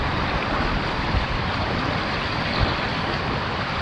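Wind: a steady hiss with low, uneven rumbling from gusts hitting the microphone.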